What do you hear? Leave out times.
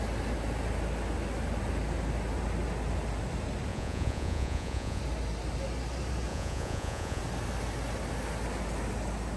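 Steady rushing noise of floodwater over a street, with a car driving through the water and throwing up spray.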